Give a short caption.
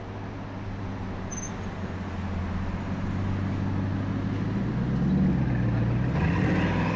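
Bugatti Chiron Super Sport's quad-turbocharged 8.0-litre W16 engine running at low speed in traffic.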